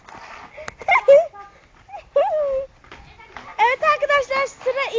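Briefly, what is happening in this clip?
Children's high-pitched voices calling and chattering in short bursts, not caught as words.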